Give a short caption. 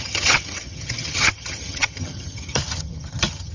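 Thatching on a reed roof.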